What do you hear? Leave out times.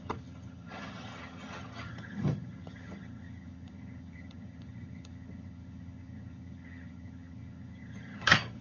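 Hot air rework station running with a steady low hum while the solder on a small relocated resistor on a laptop motherboard is reflowed. A few sharp clicks of tools on the bench.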